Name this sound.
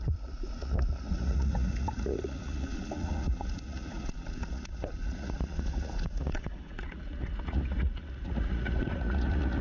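water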